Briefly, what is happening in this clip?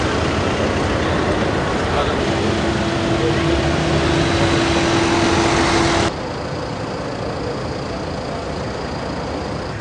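Street traffic: vehicles running and passing with a steady engine hum over a noisy background.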